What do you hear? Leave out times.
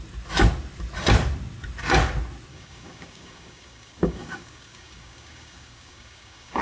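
Chef's knife chopping a raw carrot on a plastic cutting board.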